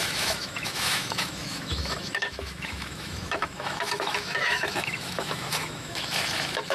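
Bamboo shoot pieces frying in a pan of hot oil: a steady sizzle with sharp clicks and pops scattered through it, most of them in the middle.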